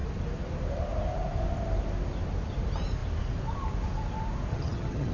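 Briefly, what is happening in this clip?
Outdoor ambience of birds calling: short high chirps and repeated mid-pitched calls, with two long drawn-out calls that rise and fall, over a steady low rumble.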